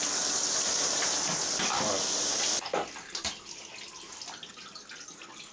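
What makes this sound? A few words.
shower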